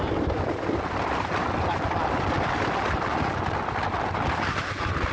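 Wind rushing over the microphone from the window of a moving passenger train, over the steady running rumble of the train.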